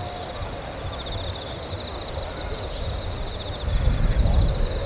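Insects chirping in the grass: a fast, pulsing high trill with a steady thin whine above it, over a low rumble that grows louder about three and a half seconds in.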